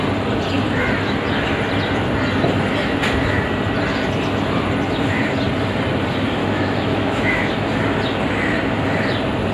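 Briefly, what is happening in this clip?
House crows giving scattered short caws over a steady background rumble.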